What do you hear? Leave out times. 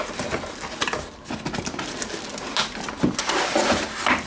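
Packaging being handled: a cardboard box's flaps and the bubble wrap around the items inside rustling and crinkling as they are pulled out, with irregular knocks.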